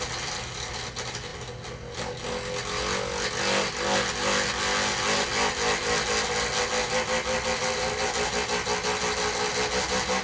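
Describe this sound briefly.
Small electric motor spinning an aluminium disc.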